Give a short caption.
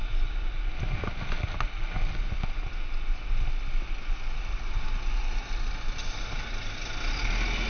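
City road traffic heard from a moving bicycle: cars and a bus passing close by, over a steady low rumble of wind on the camera's microphone.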